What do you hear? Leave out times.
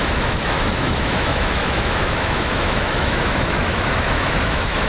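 Dam spillway in full discharge: floodwater rushing down from all the open gates and churning below. The sound is a loud, steady rush with a heavy low rumble.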